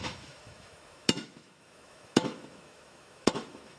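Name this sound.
hand tamper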